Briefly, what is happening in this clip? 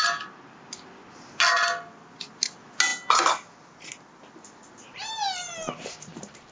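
Dishes or cookware clinking several times, each strike ringing briefly.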